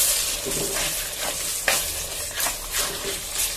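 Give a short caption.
A spatula stirring mutton lining-fat gravy with freshly added ground coconut in a pan, over a steady sizzle, with repeated scrapes of the spatula against the pan.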